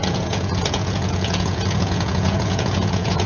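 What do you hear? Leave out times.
Plymouth GTX drag car's engine running on the starting line.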